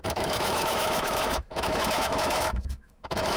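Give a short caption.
Hand file rasping back and forth across the sharp steel screw tip that sticks out of a metal door stopper, filing it down flush.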